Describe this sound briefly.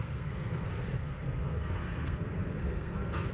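Boeing 777-200F's two GE90 turbofans at takeoff thrust during the takeoff roll.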